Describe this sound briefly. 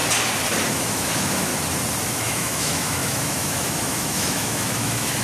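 Steady rushing noise with a low hum underneath, from machinery running on the construction site.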